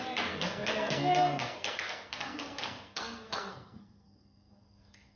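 Rhythmic hand clapping, about four claps a second, mixed with voices, stopping about three and a half seconds in. A faint steady hum remains.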